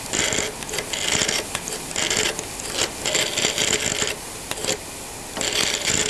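Telephone rotary dial being dialed: about seven spins, each winding back with a short ratcheting whirr, with brief pauses between digits.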